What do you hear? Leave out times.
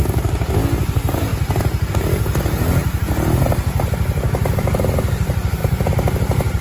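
Trials motorcycle engine running at low revs as the bike is ridden slowly over obstacles, with a few short rises in revs.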